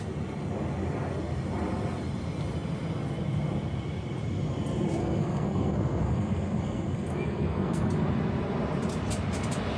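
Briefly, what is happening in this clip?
Elizabeth line Class 345 electric multiple unit running in alongside the platform and braking to a stop, with a steady rumble of wheels and motors.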